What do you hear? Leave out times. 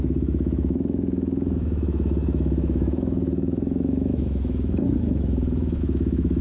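Suzuki DR-Z400SM's single-cylinder four-stroke engine and exhaust, recorded onboard, running at low revs with a steady beat.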